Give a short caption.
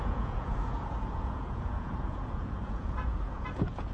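A car driving slowly, heard from inside the cabin: a steady low rumble of engine and road noise.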